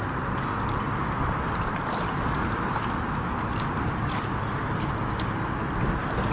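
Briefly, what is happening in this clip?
Water sloshing and gurgling against a kayak's hull, a steady rush with a few small splashes.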